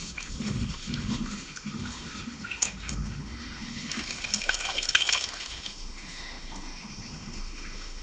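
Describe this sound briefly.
Water pouring from a boiler's braided flexible hose into a plastic drain tray as the boiler is drained down.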